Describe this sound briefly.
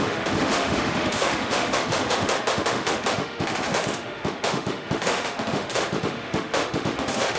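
Many machine guns firing at once from a firing line: dense, overlapping bursts of fully automatic fire with no break.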